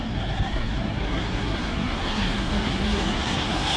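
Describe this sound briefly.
A train running along the tracks.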